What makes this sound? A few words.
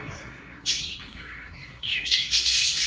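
parrotlet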